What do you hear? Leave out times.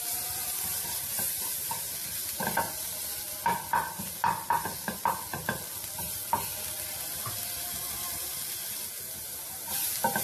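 Sliced onion and green capsicum sizzling in hot oil in a nonstick pan while a wooden spatula stirs and scrapes them.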